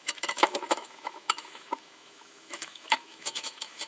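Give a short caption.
Scattered light metallic clicks and taps as a brass hose fitting is worked into a gas burner's air shutter by hand.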